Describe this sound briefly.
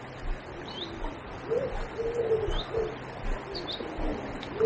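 A pigeon cooing in repeated phrases.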